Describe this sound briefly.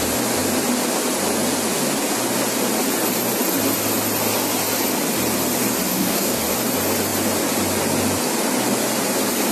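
Steady rush of wind and road noise inside a bus cabin travelling at highway speed.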